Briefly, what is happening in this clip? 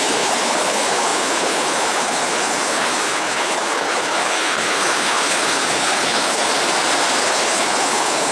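Ocean surf breaking on a sandy beach: a steady wash of rushing water that swells and eases as the waves come in.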